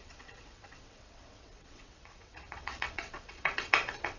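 A string of quick, light metallic clicks and ticks from a screwdriver turning screws and their retaining clips on a Honda CBR400 carburettor's trumpet plate. They start a little past halfway and are loudest near the end.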